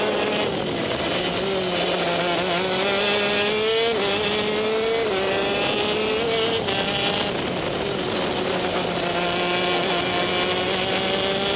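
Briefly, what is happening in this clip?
TM K9C 125cc two-stroke shifter kart engine at racing speed, heard from on board. It revs up through its six-speed gearbox with a quick drop in pitch at each upshift, climbs steadily through one long stretch, and falls away when the throttle eases for corners.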